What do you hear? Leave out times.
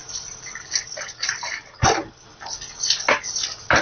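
Liquid poured in a thin stream from a bottle into a pan of simmering gravy, splashing and dripping.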